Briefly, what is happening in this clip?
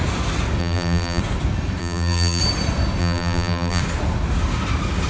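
Freight train's covered hopper cars rolling past: a steady rumble of wheels on rail with scattered clicks over the rail joints.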